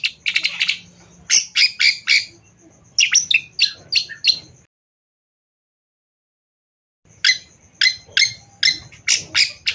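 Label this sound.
shrike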